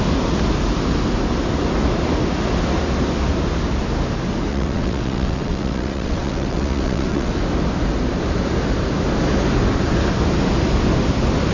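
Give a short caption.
Heavy surf from a 6–8 ft swell breaking on a rocky shore: a steady, unbroken wash of ocean waves, with wind rumbling on the microphone.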